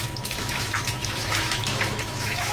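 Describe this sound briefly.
Hands squishing and turning raw chicken pieces in an oily spice marinade in a steel bowl: faint, irregular wet squelching, over a steady low hum.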